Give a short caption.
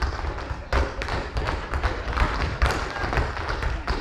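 Tap dancers' shoes striking a stage floor, several dancers in unison.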